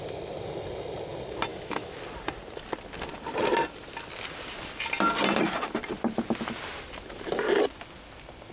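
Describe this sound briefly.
Aluminium mess tin of freshly cooked rice being handled.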